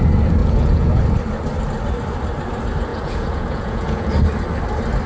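Steady low rumble of a moving vehicle. It drops in level about one and a half seconds in, and a single low thump comes near the end.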